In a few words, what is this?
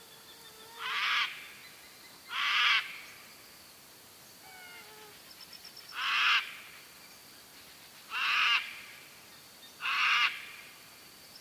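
cockatoo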